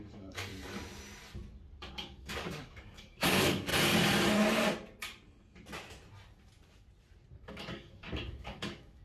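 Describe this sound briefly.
Cordless power drill spinning in short runs, driving out the fasteners that hold a furnace blower motor in its sheet-metal housing.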